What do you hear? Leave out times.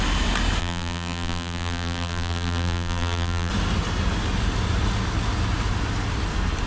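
Heavy truck driving slowly.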